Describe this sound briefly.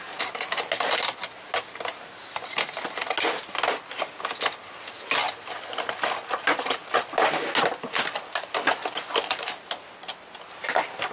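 Plastic clicks, snaps and scrapes as an HP laptop's case and keyboard parts are pried and worked apart by hand.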